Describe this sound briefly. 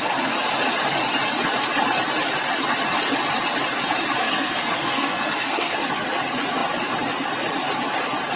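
Steady rush of water from a waterfall and the rocky stream below it.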